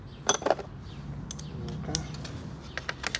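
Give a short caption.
Metal hand tools clicking and clinking on the bolts of a scooter's variator cover as they are worked loose.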